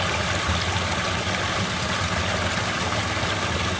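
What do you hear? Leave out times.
A woodland creek running over a shallow sandy bed.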